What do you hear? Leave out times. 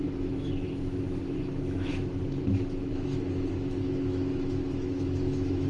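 Metal spatula scraping and knocking against a cooking pan as egg curry gravy is stirred, in scattered strokes, over a steady low hum.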